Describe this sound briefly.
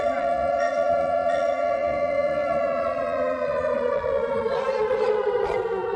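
Alarm siren sounding the alarm stelling, the call for police to assemble against an attack on their headquarters.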